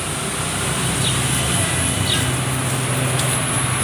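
Steady low background rumble, traffic-like, with faint scratches of a pen writing on paper.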